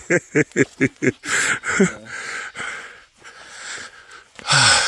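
A person laughing in a quick run of about nine short 'ha' pulses, followed by breathy exhales and a long, falling, sigh-like breath near the end.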